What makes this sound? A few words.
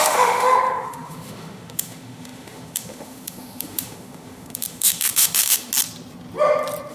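plastic wrapper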